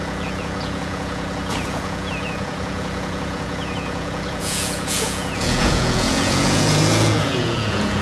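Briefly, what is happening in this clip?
Front-loading garbage truck's diesel engine idling steadily, with plastic bins knocking against the front carry can as they are emptied into it and a few short air-brake hisses.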